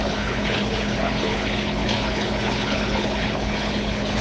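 Epoxy-and-acetone solution poured in a steady stream from one glass mason jar into another, running off a spoon into the jar. A steady low hum runs underneath.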